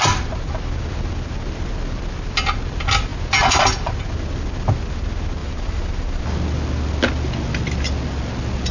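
Scattered clinks and knocks of small metal bolts and a metal mounting bracket being handled and set against an engine computer's case. There are about half a dozen short hits, the loudest cluster about three and a half seconds in, over a steady low hum.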